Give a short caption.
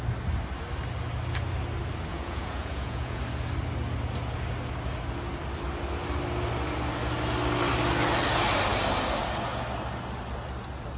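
An engine running steadily close by over road traffic noise.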